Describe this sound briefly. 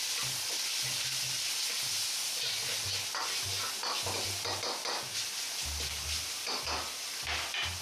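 Ground pork sizzling in hot oil in an iron wok while a metal wok ladle stirs and scrapes it, the ladle clacking against the wok again and again over a steady frying hiss. The pork is being fried until it has fully changed colour.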